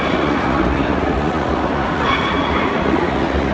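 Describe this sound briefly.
Steady murmur of a crowd in a large hall over a low rumble.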